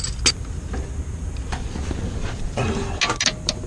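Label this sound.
ratchet wrench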